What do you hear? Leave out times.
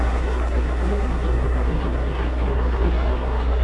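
MTZ-82 Belarus tractor's four-cylinder diesel engine running steadily, heard from inside the cab.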